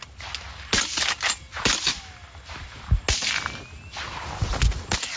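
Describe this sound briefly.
A volley of rifle fire from several shooters at once, among them a suppressed .223 AR-15.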